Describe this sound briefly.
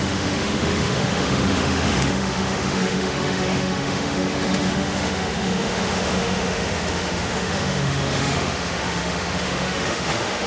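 Fire boat's engine running under way, with the steady hiss of its water cannon's spray falling on the lake.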